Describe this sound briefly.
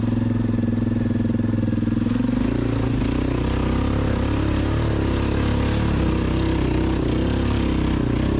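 ATV engine running under way, its speed rising and falling a few times as the throttle is worked through the trail.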